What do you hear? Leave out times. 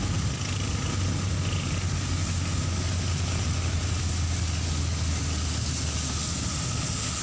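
A vehicle engine running steadily, heard from inside the vehicle with its side open to the street, over a hiss of tyres on the wet road.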